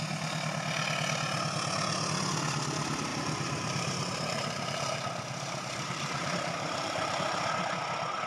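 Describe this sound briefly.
A CC 201 diesel-electric locomotive (GE U18C) approaches and passes close by at speed.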